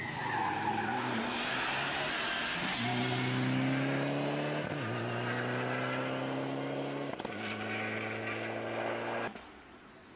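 Rally car going through the corner with a brief tyre squeal, then accelerating hard away, its engine pitch climbing and dropping at two upshifts about four and a half and seven seconds in. The sound cuts off suddenly near the end.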